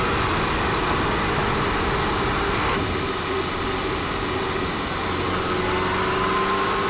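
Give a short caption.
Alfa Romeo Stelvio's 2.0-litre turbocharged four-cylinder engine running under load, heard from inside the engine bay.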